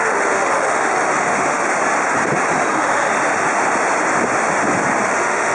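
Steady rushing noise, with a brief thump near the end.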